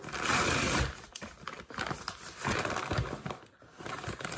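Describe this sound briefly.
Brown kraft paper mailer bag crinkling and rustling in irregular bursts as it is pulled open and handled.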